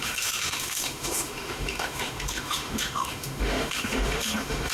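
A person chewing a mouthful of grilled chicken with crispy skin, in irregular wet smacks and crunches.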